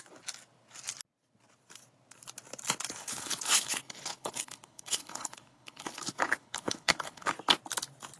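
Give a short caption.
Plastic treat packaging crinkling and rustling as it is handled, with sharp clicks.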